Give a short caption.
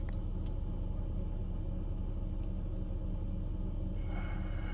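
Volvo XC90's 3.2-litre inline-six idling steadily, heard from inside the cabin.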